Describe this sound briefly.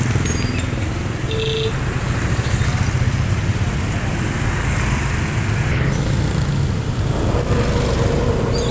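Motorcycles and scooters running past on a busy street: a steady low engine rumble.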